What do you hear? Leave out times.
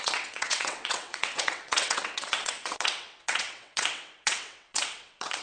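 Hand clapping.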